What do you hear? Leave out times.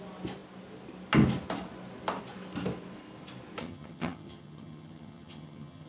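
About seven scattered clicks and knocks from a wired gaming mouse and its cable being handled and set down on a desk.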